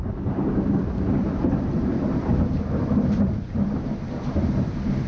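Heavy rain falling, a steady loud low roar with a rumble like thunder.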